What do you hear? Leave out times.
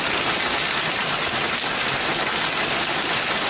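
Steady rain falling, with a stream of runoff from the roof pouring onto the lawn and splashing into a puddle.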